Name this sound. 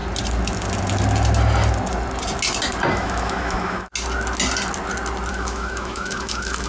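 oven rack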